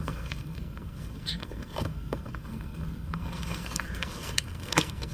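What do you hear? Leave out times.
Sulcata tortoises biting into a piece of raw carrot: irregular sharp crunches, with newspaper crinkling as they shuffle their feet and shells on it.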